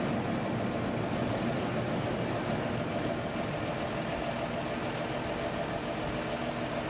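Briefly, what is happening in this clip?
Claas Jaguar 970 forage harvester chopping maize, its MAN V8 engine running as a steady drone under load with a steady whine.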